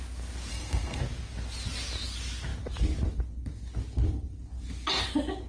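A few soft, dull thumps and rubbing noises over a low steady rumble, with a brief short vocal sound near the end.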